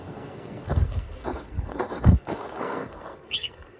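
Dry leaves and twigs rustling and crunching in a run of irregular bursts with dull thumps, starting about a second in, like steps or movement through leaf litter. A brief high chirp comes near the end.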